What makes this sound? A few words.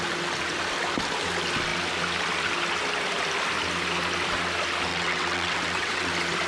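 stream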